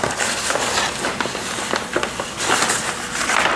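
Paper rustling and crackling in irregular short bursts as a sheet of painting paper backed with silicone mounting film and release paper is lifted and turned over by hand.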